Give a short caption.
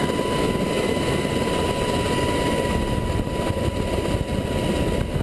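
MH-60S Sea Hawk helicopter heard from inside its cabin: a steady rotor and engine rumble with a constant high-pitched whine over it.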